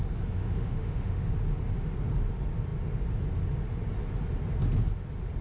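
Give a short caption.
Steady low road and tyre rumble with wind noise inside the cabin of a 2023 Tesla Model 3 RWD at highway speed. Being electric, it has no engine sound.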